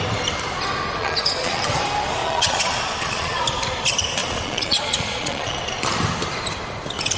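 Badminton rally: repeated sharp racket hits on the shuttlecock and short high squeaks of shoes on the wooden court floor, echoing in a large hall, over background voices.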